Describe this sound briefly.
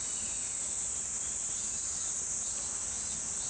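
Steady, high-pitched chorus of insects droning without a break, with faint short chirps now and then.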